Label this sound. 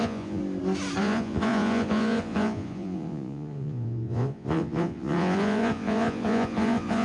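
car engine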